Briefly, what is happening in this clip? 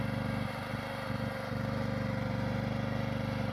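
Pasquali XB40 two-wheel tractor's small engine running steadily under load as its rotary plough churns through the soil.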